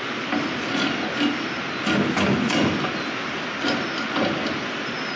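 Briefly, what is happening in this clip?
Scattered light clicks and clinks of metal parts being handled while a closing wheel assembly is fitted to a planter row unit.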